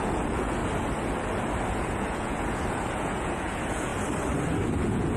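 Sea waves breaking and washing onto the beach, a steady surf noise that swells a little louder near the end.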